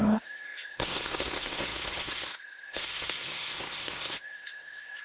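Electric arc welding with a 150-amp welder, laying weld into a bevelled V-notch joint on solid steel bar: two runs of steady crackling hiss about a second and a half each, with a short break between them. A faint steady high whine sounds under them throughout.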